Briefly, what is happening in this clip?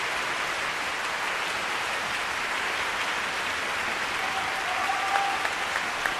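Concert-hall audience applauding steadily after the close of a piano concerto, with a few voices calling out over the clapping.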